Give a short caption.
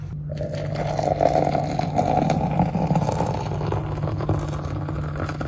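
Water poured from a kettle into a glass French press over coffee grounds.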